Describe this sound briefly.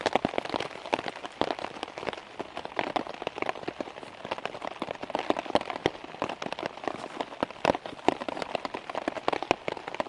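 Heavy rain falling on a tarp shelter overhead: a dense, uneven patter of drops that never lets up.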